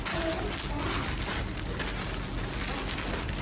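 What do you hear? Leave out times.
Plastic packaging bags crinkling and rustling as they are handled and opened.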